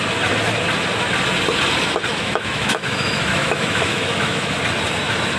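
A butcher's knife knocking on a wooden chopping block while cutting lamb intestines, about six sharp irregular knocks, over a steady background hum of street noise.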